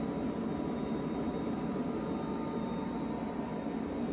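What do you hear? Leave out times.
Two EG4 6500EX-48 48-volt inverters running just after power-up while charging the battery bank: a steady hum with cooling-fan noise and a faint high whine.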